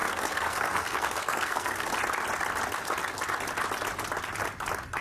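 Audience applauding, the clapping thinning out to a few separate claps near the end.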